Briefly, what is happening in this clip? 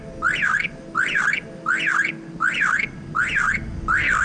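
Common myna calling.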